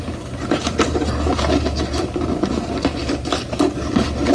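Hands working at a doll's cardboard box packaging: faint, scattered clicks and scratches, coming more often in the second half.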